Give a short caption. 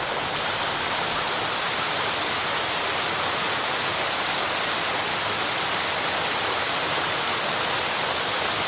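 Shallow creek running over rock ledges and small cascades.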